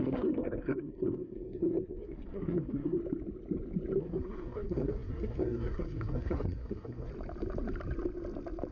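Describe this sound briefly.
Swimmer moving through the water.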